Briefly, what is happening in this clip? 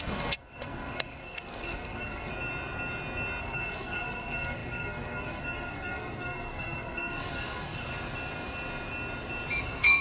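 Metra commuter train of bilevel gallery cars running past on the rails, loud and close.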